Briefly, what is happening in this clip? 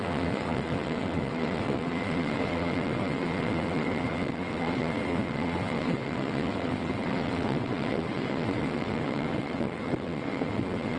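Motorboat engine running steadily at speed while towing, with rushing water from the wake.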